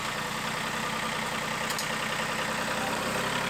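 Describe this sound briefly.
RK37 compact tractor's diesel engine running steadily as the loader and grapple work.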